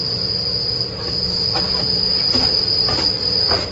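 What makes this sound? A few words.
cricket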